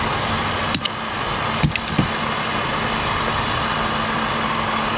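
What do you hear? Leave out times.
Steady blowing whir of an electric heat gun, with a faint hum under it. Six sharp clicks are scattered through it.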